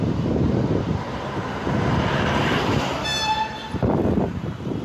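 Street traffic rumbling, with a short vehicle horn toot about three seconds in and a sharp knock a moment later.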